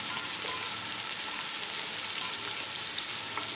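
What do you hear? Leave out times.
Sliced onions dropped into hot oil.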